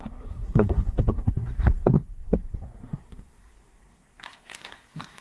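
Handling noise: crumpled wrapping paper crinkling and rustling, with low thumps and knocks from handling. It is loud for about three seconds, fades out, and gives a few faint clicks near the end.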